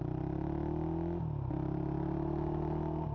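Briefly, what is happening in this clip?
Honda 400EX quad's single-cylinder four-stroke engine running hard under throttle while drifting in snow.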